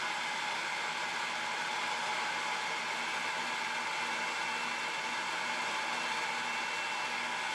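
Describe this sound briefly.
A few light knocks as the blender jar is handled.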